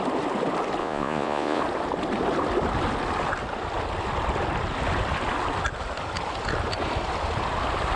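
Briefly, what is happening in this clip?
Rushing river water, with wind buffeting the microphone.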